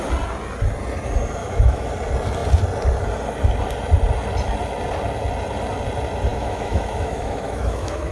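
Bison Airlighter 420's battery-driven fan blowing a steady stream of air into a burning wood fire, making a steady rushing noise with irregular low rumbles.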